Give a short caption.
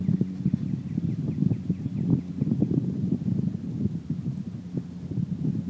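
Footsteps on dry grass close to the microphone: a continuous run of low, muffled thuds and rustling.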